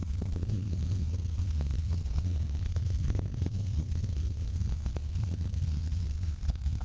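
Steady low rumble with scattered light splashy ticks, picked up by a camera mounted on the bow of a kayak moving down the river: water against the hull mixed with wind on the microphone.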